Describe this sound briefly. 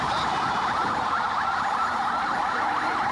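Several police vehicle sirens sounding together from an approaching convoy, wailing and yelping over each other.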